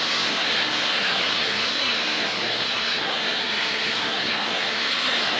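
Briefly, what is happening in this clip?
Water discharging through a dam and churning as whitewater in the tailwater below.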